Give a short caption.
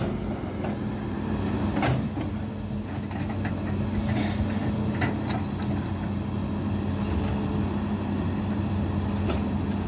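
Amphibious excavator's diesel engine running steadily, an unchanging hum with a few sharp clicks and knocks over it.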